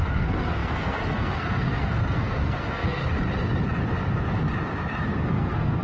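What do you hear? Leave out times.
White JR West limited-express electric train running past at speed and moving away along the track.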